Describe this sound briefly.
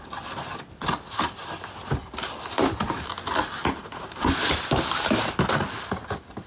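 Scissors slitting the packing tape along a cardboard box's seam, with repeated sharp clicks and short scraping, tearing noises as the blade works through; the tape is hard to cut through.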